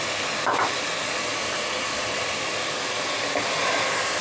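Spice masala and soya chunks sizzling in oil in a pan, a steady hiss. A short clatter comes a little under a second in, and a faint tick later on.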